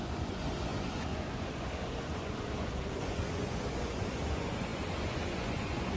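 Crescent Falls, a waterfall on the Bighorn River, rushing in a steady, unbroken wash of noise with a heavy low rumble.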